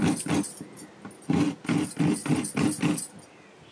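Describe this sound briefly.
Coconut halves being scraped on a hand coconut scraper.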